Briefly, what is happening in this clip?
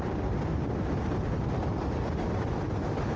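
A scooter riding along: steady wind rumble on the microphone mixed with the scooter's engine and road noise, no horn or other distinct event standing out.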